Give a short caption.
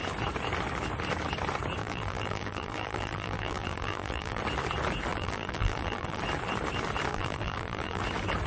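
Crickets chirring: a loud steady high-pitched trill.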